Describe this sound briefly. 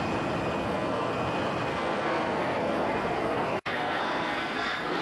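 MiG-29K jet fighter engines running loud and steady.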